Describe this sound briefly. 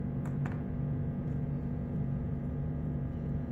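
A few faint clicks and taps from wire ends and small plastic terminal connectors being handled, over a steady low hum.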